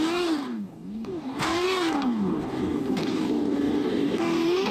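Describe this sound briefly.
An ESS-One engine sound kit on a Traxxas Slash 4x4 RC truck plays a simulated engine through its speaker, the pitch rising and falling again and again with the throttle. Under it is a hiss from the tyres spraying snow.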